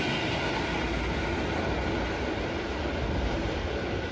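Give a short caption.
Passenger train of locomotive-hauled coaches rolling past along the platform.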